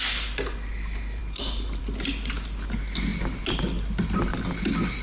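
Screwdriver tightening the screws that hold the blower motor and its new gasket onto an Airtronic D2 diesel heater. Light, scattered metal clicks and scrapes, with one sharper click about one and a half seconds in, over a faint low hum.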